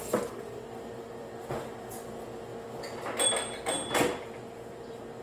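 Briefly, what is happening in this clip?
Kitchenware being handled on a countertop: scattered knocks and short bursts of clatter over a steady background hum.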